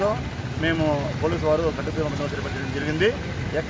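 A man speaking in Telugu, with a low steady rumble of street noise underneath.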